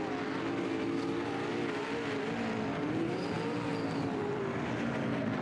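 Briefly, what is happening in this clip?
Several Supersaloon speedway cars' V8 engines racing together, the revs rising and falling over and over as the cars slide through the turns and power down the straights.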